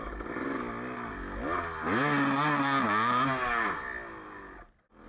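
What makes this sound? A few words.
motorcycle engine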